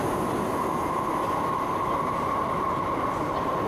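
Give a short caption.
MTR Kwun Tong Line electric train running away from the station into the tunnel.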